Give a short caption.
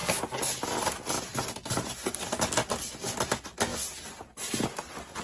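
Styrofoam packing scraping and rubbing against a cardboard box as it is pulled loose, with irregular knocks and rustles throughout.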